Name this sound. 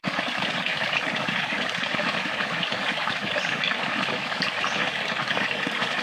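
stream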